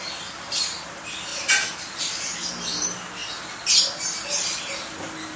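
Young lovebird making soft, short squeaky chirps, with a couple of light taps about one and a half and three and a half seconds in.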